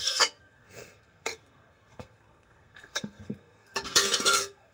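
Metal spatula scraping the last of the fish curry out of a metal wok in a few short strokes, the longest and loudest near the end, with a metallic ring.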